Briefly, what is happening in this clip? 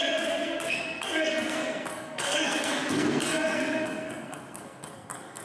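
Table tennis rally: the plastic ball clicks off bats and table in quick succession.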